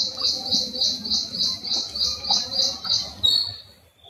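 An animal calling: a fast run of about a dozen sharp, high chirps, roughly four a second, ending in a short different note near the end. Underneath, oil bubbles faintly around gulab jamun deep-frying in a wok.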